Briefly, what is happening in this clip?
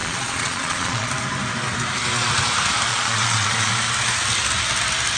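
HO scale model train running around the layout: a steady low motor hum with wheel and track noise.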